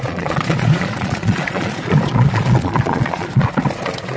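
Live tilapia thrashing inside a wire-mesh fish trap as it is hauled into a boat, a dense irregular clatter and rattle of fish slapping against the mesh and frame.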